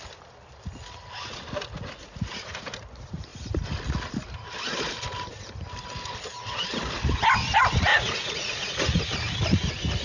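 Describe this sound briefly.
A dog barking and yelping in short, high calls.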